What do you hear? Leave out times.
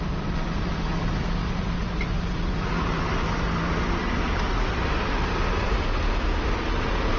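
Bus engine running at a steady drone under rumbling road noise, heard from inside the driver's cab.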